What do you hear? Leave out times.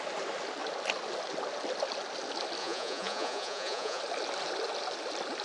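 Steady rush of a river's flowing water, with a few sharp clicks now and then.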